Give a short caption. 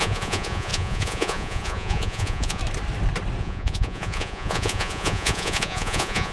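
Hail pelting a car's roof and windshield, heard from inside the cabin: a dense, unbroken clatter of hard hits over a steady low rumble.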